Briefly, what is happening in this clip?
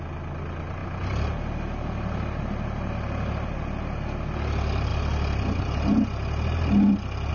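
Tractor diesel engine running under load, growing louder and easing off in stretches.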